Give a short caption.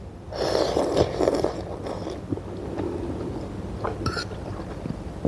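A person slurping noodles of pork thukpa soup and chewing.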